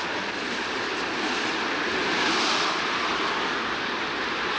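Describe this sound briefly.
Street traffic noise.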